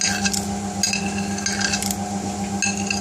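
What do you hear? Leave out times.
Light clinks and taps of a small bowl against a stainless steel pot as whole spices are tipped into the water, each tap ringing briefly, over a steady low hum.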